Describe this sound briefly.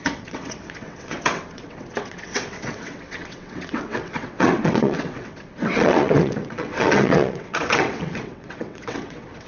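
A knife scraping and slitting the packing tape on a cardboard box, in irregular scrapes, crackles and rustles of cardboard.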